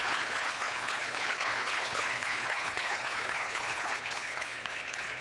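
Audience applauding, a dense crowd of clapping hands that slowly dies down near the end.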